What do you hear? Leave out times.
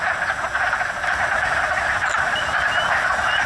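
Breeding chorus of wood frogs: many overlapping, duck-like clucking calls.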